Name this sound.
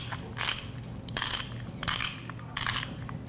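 spice grinder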